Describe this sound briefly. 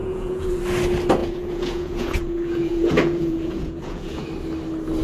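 Steady machine hum from an air conditioner's outdoor unit, its pitch sinking slowly. A few sharp knocks and taps come as gloved hands handle the unit's metal casing.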